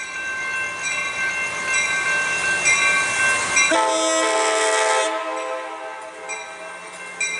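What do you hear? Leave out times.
Amtrak Pacific Surfliner train sounding its horn in the grade-crossing pattern: two long blasts, a shorter one.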